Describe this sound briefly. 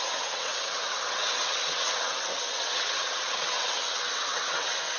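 Raw chicken pieces sizzling loudly in hot oil with sautéed garlic and onion in a stainless steel pot.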